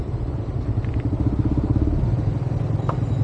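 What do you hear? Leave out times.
Small motorcycle engine running under way.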